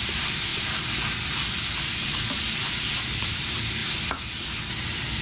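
Minced meat sizzling in a frying pan as a spatula stirs and breaks it up, a steady bright hiss of frying. A single sharp knock about four seconds in.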